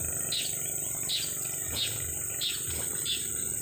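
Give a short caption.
Natural outdoor ambience.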